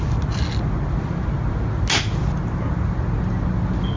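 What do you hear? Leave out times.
Kitchen knife chopping down through pumpkin pieces onto concrete.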